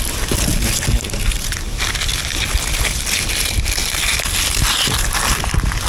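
Dry forest leaf litter and undergrowth rustling and crackling, with scattered small snaps throughout.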